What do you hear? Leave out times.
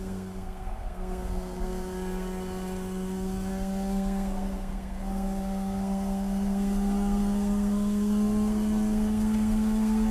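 Race car engine heard from inside the cockpit, pulling hard with its pitch climbing slowly.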